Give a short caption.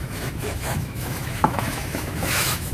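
Hands rubbing and smoothing headliner fabric against the molded headliner board, pressing it into the recesses around the fittings: soft, intermittent brushing swishes.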